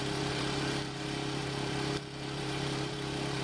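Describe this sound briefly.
Small engine running steadily at one even pitch on the vehicle that a sled-dog team is pulling, with a few brief dips in level.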